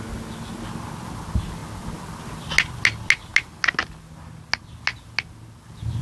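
A quick run of sharp clicks, about four a second, then a short pause and three more spaced-out clicks.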